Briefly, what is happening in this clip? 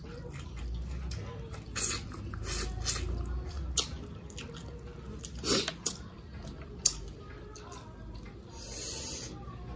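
Close-up mouth sounds of a person eating rice and smoked fish by hand: chewing with frequent short wet clicks and lip smacks at irregular intervals.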